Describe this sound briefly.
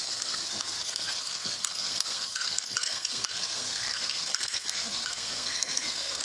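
Chicken curry sizzling steadily in a pot on low heat, with scattered clinks and scrapes of a metal spoon against a glass bowl as a thick nut-and-cream paste is spooned in.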